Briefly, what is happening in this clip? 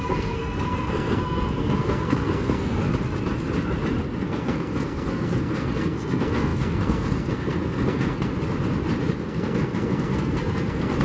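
New York City Subway 7 train running along the elevated steel structure and pulling away from the station.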